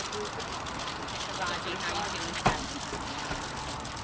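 Press-scrum commotion: overlapping, indistinct voices over jostling and handling noise, with one sharp knock about two-thirds of the way through.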